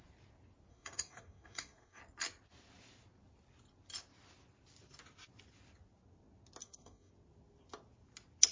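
Light metallic clicks and taps of small parts being fitted on a Toyota HF2A transfer case shaft, then snap-ring pliers at work on the shaft, with a few sharp clicks near the end, the loudest a second before the end.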